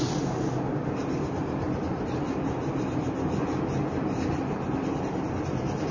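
A paper sheet slides briefly on the table, then a wax crayon rubs on paper in quick, even strokes, colouring in a drawing.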